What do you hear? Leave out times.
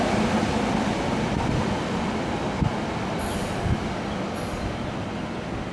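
Four-car SEPTA Silverliner IV electric multiple-unit commuter train pulling away and receding down the track, its running noise fading steadily.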